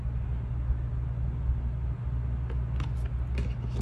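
A steady low hum, with a few faint taps and rustles of cardstock die cuts being set down and handled on a tabletop about three seconds in.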